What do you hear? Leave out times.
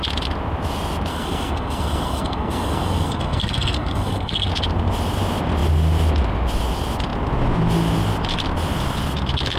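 Aerosol spray-paint can being shaken.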